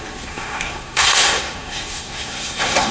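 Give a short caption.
Plastic clicks and clacks of toy Nerf foam-dart blasters being handled and primed, mixed with rummaging in a duffel bag.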